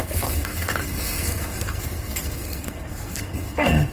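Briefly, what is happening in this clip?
Plastic film wrap rustling and crinkling as it is picked at and pulled off a new rice cooker's metal inner pot, with scattered sharp clicks and light knocks of handling.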